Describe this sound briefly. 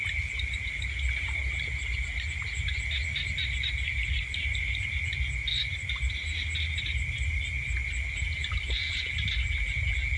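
Night insect chorus: a steady high-pitched trill with pulsing chirps above it, over a low rumble.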